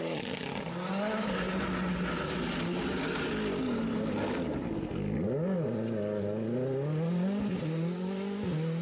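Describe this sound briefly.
Rally car engines at full throttle: the pitch climbs gear by gear and drops back at each change.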